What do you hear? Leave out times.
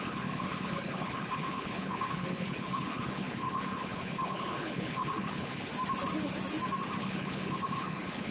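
Steady outdoor hiss and hum.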